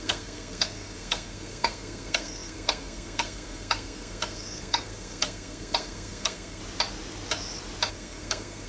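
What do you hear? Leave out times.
Highlands wind-up pendulum wall clock ticking steadily.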